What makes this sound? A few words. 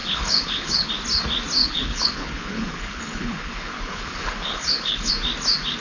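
bird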